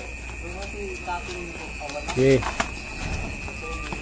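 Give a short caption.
Voices at a backyard boxing bout: faint chatter.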